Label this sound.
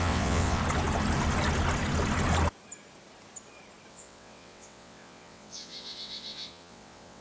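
water noise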